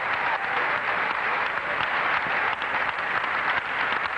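A large audience applauding, many hands clapping at once in a steady, dense patter.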